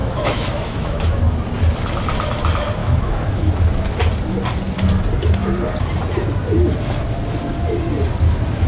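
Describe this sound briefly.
Domestic pigeons cooing in their loft cages, with scattered clicks and knocks from the cages and feeders being handled.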